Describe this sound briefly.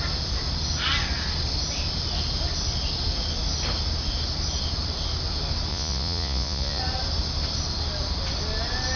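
Steady, high-pitched chorus of night insects.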